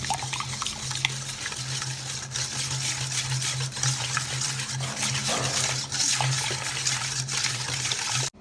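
Wire whisk beating a runny batter of eggs, yogurt and melted margarine in a stainless steel bowl: steady wet sloshing with the wires clicking and scraping against the bowl. It stops suddenly about eight and a half seconds in.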